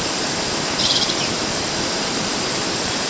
Birds in the hedges. - Penketh
Birds twittering in the hedges and trees that line the farmers path.